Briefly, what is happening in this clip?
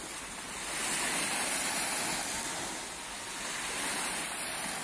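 Small Black Sea waves washing onto a sandy beach, with wind on the phone's microphone.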